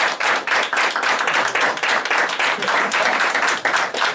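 A small group of teenage boys clapping and applauding steadily, many quick overlapping claps.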